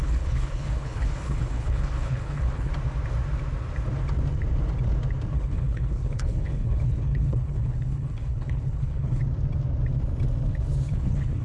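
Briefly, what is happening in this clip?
A car driving along a tarred road: a steady low rumble of tyres and engine.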